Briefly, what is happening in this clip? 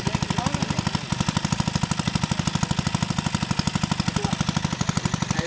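Valach 120 B2-4T four-stroke twin-cylinder engine of a 1:3 scale Savage Bobber RC plane running on the ground with a fast, even beat.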